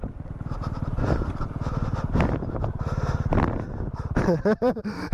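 Two-stroke dirt bike engine running under way, a rapid, steady stream of firing pulses.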